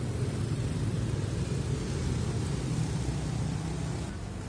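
City street traffic: motorcycles and cars passing on a wet road, a steady low rumble with a hiss above it.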